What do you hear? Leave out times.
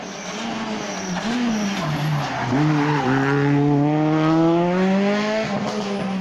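Rally car engine on a closed special stage, revving hard as it climbs.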